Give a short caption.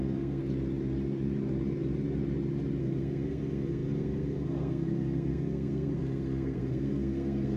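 Volkswagen drag racing cars' engines at full throttle on the drag strip, in several cut-together runs.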